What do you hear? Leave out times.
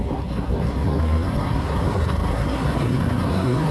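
A local train's cabin as it pulls away from a station and gathers speed.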